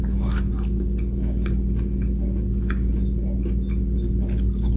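A person chewing a bite of breaded fried chicken wing: scattered soft, wet mouth clicks and smacks over a steady low hum.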